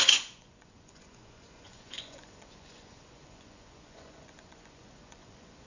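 Clear plastic coin capsules clicking against each other as one is picked out of a tray: a sharp clatter just after the start and a softer click about two seconds later, then faint ticks of handling.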